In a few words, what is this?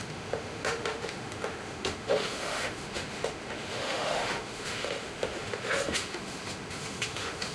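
paper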